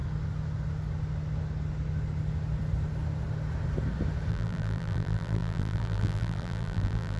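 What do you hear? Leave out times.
Steady low engine drone of a cargo ship under way, a deep hum that grows slowly louder as the ship comes nearer.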